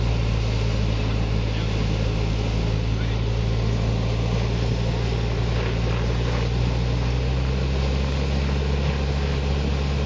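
Hummer SUV's engine running steadily at low revs as it crawls slowly over a rocky dirt trail, its pitch shifting slightly near the end.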